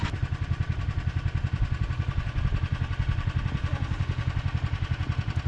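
Snowmobile engine idling steadily with an even, fast pulse. A hiss over it stops just after the start.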